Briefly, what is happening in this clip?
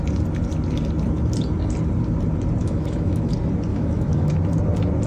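Milk pouring in a thin stream from a plastic jug onto broccoli florets in a glass baking dish: a soft, irregular spatter of many small ticks over a steady low hum.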